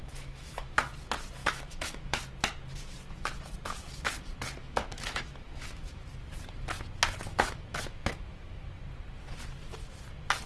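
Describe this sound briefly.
A Moon Child tarot deck being shuffled by hand before cards are drawn for a spread.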